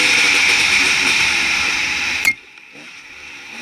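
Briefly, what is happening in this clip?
Enduro dirt bike engine revving up and down as the throttle opens and closes, pitch rising and falling again and again.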